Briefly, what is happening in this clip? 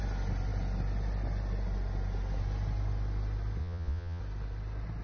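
Car engine running as the car drives along a snowy forest track.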